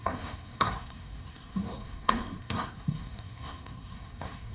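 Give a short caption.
A spatula scraping and knocking against a nonstick frying pan in quick, irregular strokes while stir-frying chopped okra, with a light frying sizzle underneath.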